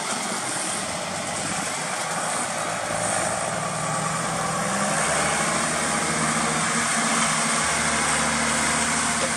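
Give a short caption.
John Deere 7220 tractor's six-cylinder diesel engine running steadily as the tractor drives about.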